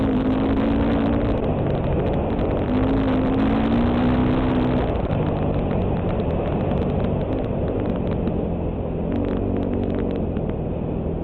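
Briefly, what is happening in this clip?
Four-stroke dirt bike engine running hard at racing speed, heard from a helmet-mounted camera.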